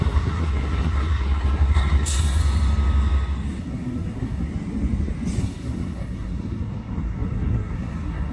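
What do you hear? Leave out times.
Union Pacific diesel-electric freight locomotives rolling slowly past at close range.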